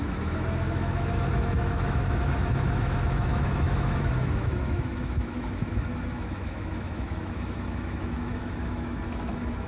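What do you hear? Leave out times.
1948 Willys CJ-2A's four-cylinder flathead engine running steadily while the hydraulic loader raises and lowers its bucket.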